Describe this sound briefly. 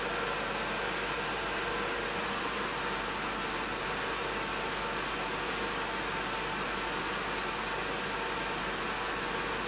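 Mercedes-Benz car engine idling steadily, heard from inside the cabin as an even hiss with a faint low hum.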